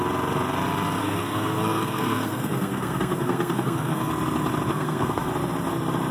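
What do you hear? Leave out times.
Ariens Arrow snowmobile's Kohler 340 two-stroke engine under way.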